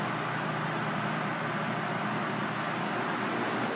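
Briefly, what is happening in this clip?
Steady background hum of commercial kitchen machinery.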